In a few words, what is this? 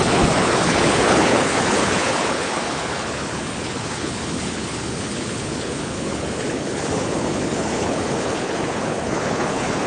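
ocean waves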